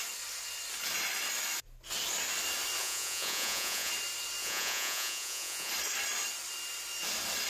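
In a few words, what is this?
cordless drill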